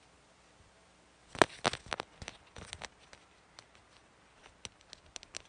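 Handling noise of a pair of wireless earbuds: a quick run of clicks and taps about one and a half seconds in, then a few separate clicks over the last two seconds.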